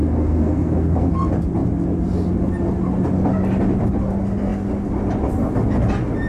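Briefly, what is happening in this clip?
JR West 103 series electric train heard from inside the carriage while running.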